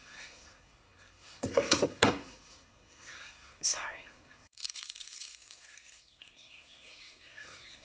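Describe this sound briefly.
A foam takeout box handled on a wooden table, with scattered sharp knocks and clicks.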